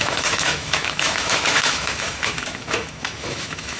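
Foil sachet crinkling and rustling in the fingers as seasoning powder is shaken out of it, a faint run of irregular soft ticks.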